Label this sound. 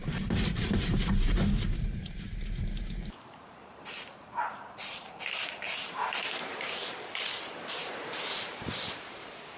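spray can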